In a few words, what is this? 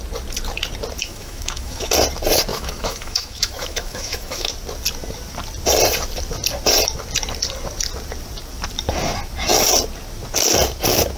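chewing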